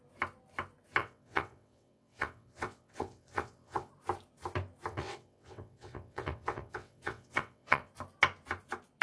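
Kitchen knife chopping soft fire-roasted eggplant on a wooden cutting board: a run of sharp knocks, about two to three a second, with a short pause about a second in and quicker strokes later on.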